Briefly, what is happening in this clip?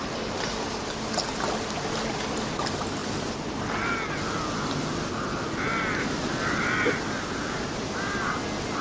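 A crow-family bird cawing.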